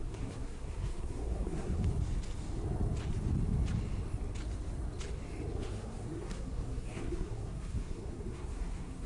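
Footsteps of a person walking on a sandy beach, soft irregular crunches about one or two a second, over a steady low rumble on the microphone.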